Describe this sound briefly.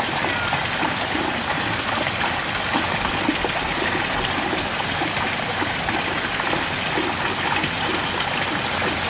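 Steady outdoor rushing noise.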